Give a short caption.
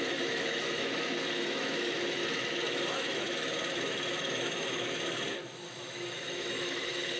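Vertical CNC wood lathe cutting a spinning wooden blank: a steady machine whine with the rasping hiss of the cutter shaving wood.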